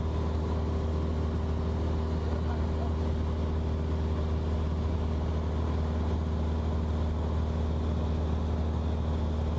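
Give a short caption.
Steady drone of a small propeller airplane's piston engine and propeller inside the cabin, with a deep rumble and a few steady tones.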